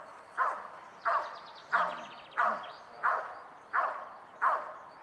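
A dog barking steadily in a regular rhythm, about nine sharp barks spaced roughly two-thirds of a second apart.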